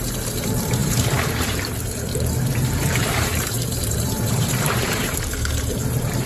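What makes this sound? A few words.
washing machine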